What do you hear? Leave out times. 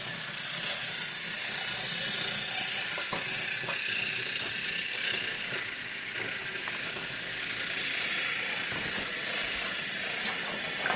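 Battery-powered toy train engine running around a wooden track, with a steady whirring of its small motor and gears.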